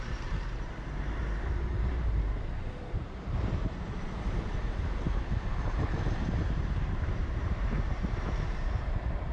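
Motor vehicle driving: a steady low engine rumble under continuous rushing noise.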